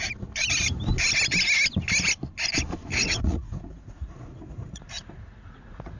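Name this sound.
bird chick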